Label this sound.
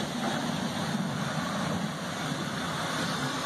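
subway train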